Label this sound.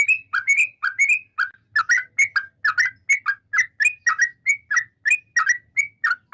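bulbul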